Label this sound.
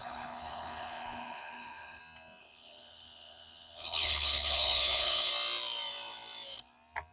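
chain grinder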